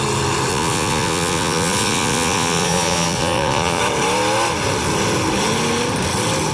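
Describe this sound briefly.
Several demolition derby hobby stock cars' engines revving hard at once, many overlapping engines rising and falling in pitch as the cars push and ram each other.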